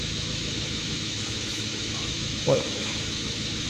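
Steady low hum of a warmed-up Nissan HR15 1.5-litre four-cylinder engine idling, heard from inside the car.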